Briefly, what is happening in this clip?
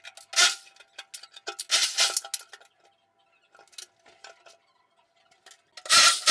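Corded electric rotary hammer with a chisel bit chipping ceramic wall tile and mortar, breaking them out around a shower mixer valve to expose the old valve for removal.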